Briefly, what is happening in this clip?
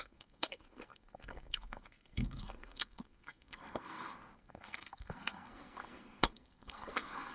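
A person eating.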